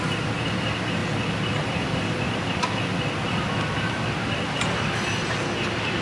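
Steady low mechanical rumble with a few faint clicks.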